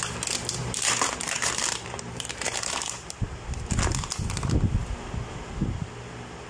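Plastic curry-powder packet crinkling as it is handled. The crackles come in irregular bursts, densest in the first half, then thin out to a few soft knocks.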